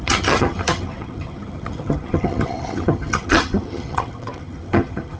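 Galley cupboard doors being opened by a push-button latch: a series of clicks and knocks from the latch and the door panels, with a louder knock at the end.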